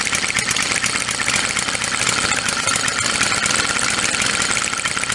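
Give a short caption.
Home-built inline twin four-stroke model engine, its valves mounted below the cylinders, running steadily as a fast, even run of sharp beats.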